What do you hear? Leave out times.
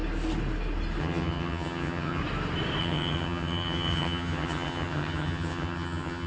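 Road traffic noise from the street.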